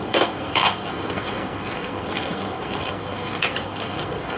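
Light clinks against a metal mixing bowl, twice within the first second and once more later, over faint rustling of a hand mixing a crumbly grated-egg and lentil batter.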